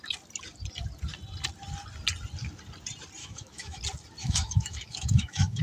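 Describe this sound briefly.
River water lapping and dripping against the side of a small boat.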